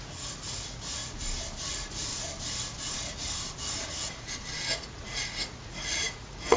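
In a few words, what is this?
rag rubbing wood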